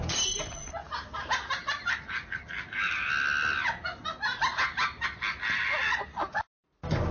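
Laughter in short bursts, with a drawn-out high-pitched shriek about three seconds in; the sound cuts off suddenly about six and a half seconds in.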